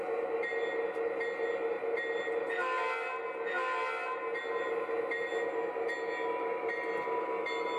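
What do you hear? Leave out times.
Sound system of an O gauge Conrail GP30 model diesel locomotive: the diesel engine sound runs steadily under a bell ringing at an even pace.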